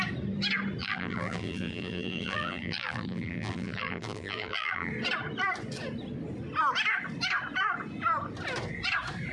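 Grey francolins calling: a scattered run of short, sharp chirping notes, some in quick clusters, loudest about five and seven seconds in.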